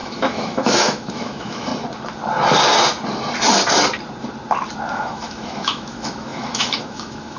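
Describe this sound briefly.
Chopsticks clicking and scraping on a ceramic plate as katsudon is shoveled in from the plate's edge, with close-up eating noises.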